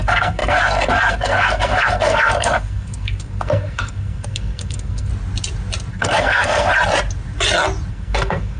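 A spoon stirring and scraping through thick rice-and-milk paayasam and grated carrot in an aluminium pressure cooker: rhythmic scraping at about three strokes a second for the first few seconds, then quieter, with a few sharp clicks of the spoon on the pot and two shorter bouts of scraping later on.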